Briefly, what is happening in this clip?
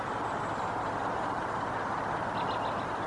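Steady low background rumble of outdoor noise, with small songbirds chirping faintly here and there.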